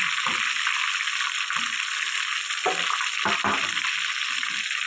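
Hot cooking oil sizzling steadily in a frying pan, with a few short knocks and clatters as fried tomatoes and chillies are tipped into a clay mortar.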